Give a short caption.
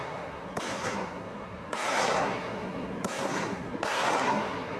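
Black Cat 'Blue on Blue' 10-shot consumer fireworks cake firing its flaming-ball shots.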